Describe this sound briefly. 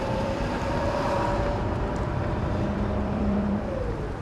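Mercedes-Benz CLK 320's 3.2-litre V6 and road noise heard from inside the cabin while driving. The engine note rises slowly as the car gathers speed.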